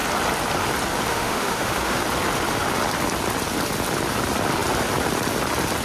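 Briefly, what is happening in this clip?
Heavy rain falling steadily and drumming on an umbrella overhead, an even hiss.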